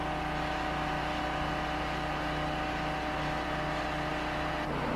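Asphalt paving machinery engines running at a steady drone. The tone shifts slightly about five seconds in.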